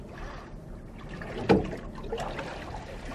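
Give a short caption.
Sea water lapping and trickling against the side of a small boat.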